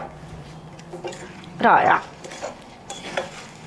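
Scattered light clinks and knocks of kitchen dishes and utensils on a countertop and a metal saucepan, with one short spoken word about halfway through.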